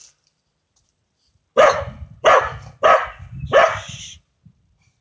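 A corgi barking four times in quick succession, starting about two seconds in, at a squirrel up in a tree.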